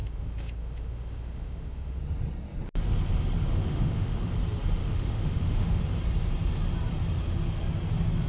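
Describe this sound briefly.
Road noise inside a moving car: steady engine and tyre rumble with light rattling ticks.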